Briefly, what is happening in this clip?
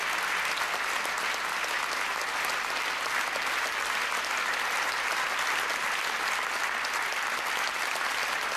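Large audience clapping in a sustained standing ovation, a dense, even wash of applause that holds steady throughout.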